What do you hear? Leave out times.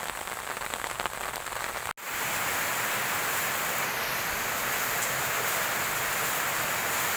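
Steady rain falling on leafy plants and a wet field.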